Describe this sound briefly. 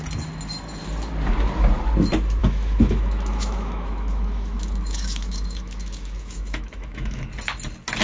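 A bunch of keys jangling and a key working the lock of a uPVC front door.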